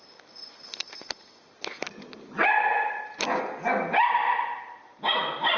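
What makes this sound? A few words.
dog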